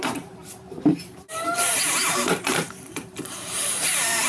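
Corded electric drill driving screws into a wooden leg and frame, running in short bursts of about a second each, with knocks of handling in between.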